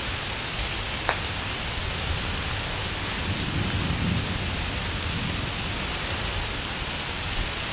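Steady rain, with a low rumble of distant thunder rising and fading about three and a half seconds in. A single sharp tap, likely a drop, lands about a second in.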